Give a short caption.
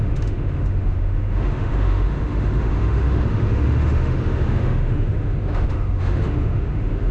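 Heavily loaded semi-truck under way, heard from inside the cab: a steady low diesel engine drone with road and tyre noise on wet pavement.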